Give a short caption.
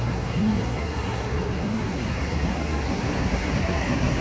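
Steady vehicle rumble with road noise.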